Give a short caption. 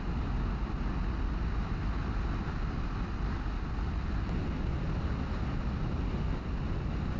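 KTM 390 Adventure single-cylinder motorcycle riding at a steady speed: an even rush of wind on the microphone mixed with engine and road noise.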